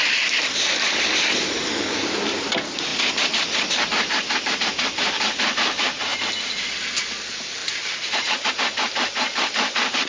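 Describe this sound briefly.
Garden hose spray gun jetting water onto waxed-canvas motorcycle saddlebags.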